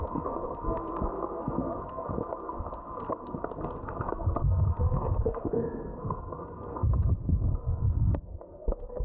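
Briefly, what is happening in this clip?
Muffled underwater sound picked up by a submerged camera: water sloshing and gurgling under a steady low hum, with irregular deep rumbling surges and scattered small clicks.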